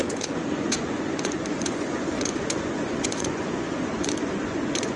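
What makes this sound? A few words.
rice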